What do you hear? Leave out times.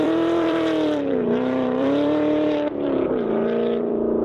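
Hennessey Exorcist's supercharged 6.2-litre V8, with headers and a straight-pipe exhaust, at full throttle as the car passes close and pulls away. Its pitch climbs and drops with each gear shift.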